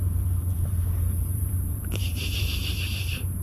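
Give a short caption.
Steady low background rumble.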